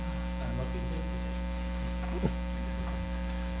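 Steady electrical mains hum in the meeting room's audio feed, a low buzz with many even overtones, with one faint tap about two and a half seconds in.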